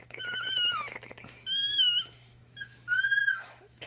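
A baby's high-pitched squeals, three short ones about a second apart, over rustling of bedding early on.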